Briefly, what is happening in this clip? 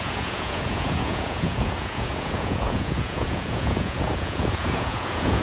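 Ocean surf washing steadily, with wind buffeting the microphone in irregular low rumbles.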